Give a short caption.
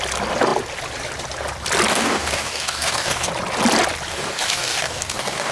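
Running water.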